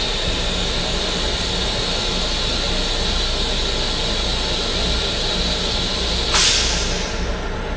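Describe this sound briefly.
Long Island Rail Road M7 railcar toilet running a flush cycle.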